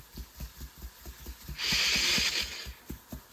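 Fingertips tapping on the collarbones in EFT tapping: soft, even thumps at about four or five a second. A single audible breath about one and a half seconds in, lasting about a second.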